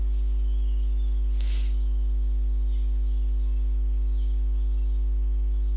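Steady electrical mains hum picked up by the recording microphone, with one short soft rush of noise about one and a half seconds in.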